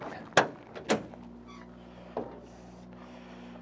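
Bonnet of a 1970 Ford Mustang being unlatched and lifted: two sharp metal clicks of the latch about half a second apart, soon after the start, then a faint steady hum.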